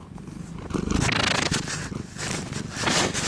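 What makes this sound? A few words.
cat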